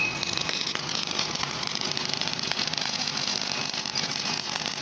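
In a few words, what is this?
Tesla coil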